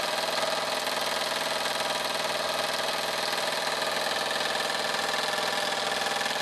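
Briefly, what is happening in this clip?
Late-1960s Wilesco D24 live-steam model engine running light at a steady speed, belt-driving a small dynamo, with a continuous hiss of steam.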